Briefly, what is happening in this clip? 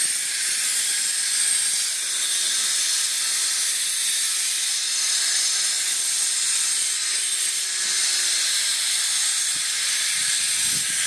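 Handheld electric stone cutter running continuously on granite, a steady high-pitched hiss and whine.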